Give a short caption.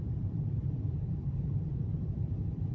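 Cabin noise inside an Airbus A350-1000 climbing out after takeoff: a steady, loud low rumble of the Rolls-Royce Trent XWB engines and airflow over the fuselage, with no change in level.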